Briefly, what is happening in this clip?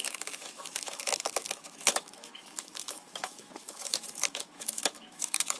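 Irregular crinkling, peeling and scraping of thin plastic film and diffuser sheets from a laptop LCD panel, with small clicks and taps of parts on a metal workbench.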